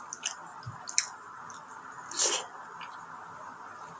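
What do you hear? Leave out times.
Close-up hand-eating sounds: saucy rice and stewed meat squished between the fingers, with scattered short wet clicks and mouth smacks from chewing.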